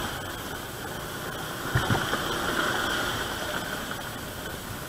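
Motor scooter riding along at low speed, its engine and road noise heard faint as a steady hiss, with a single knock about one and a half seconds in.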